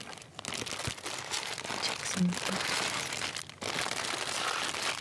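Plastic candy packaging crinkling as it is handled, in irregular crackles with short pauses.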